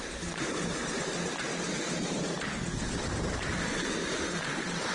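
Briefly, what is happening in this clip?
Small waves breaking and washing up a pebble beach, in surges, with wind on the microphone.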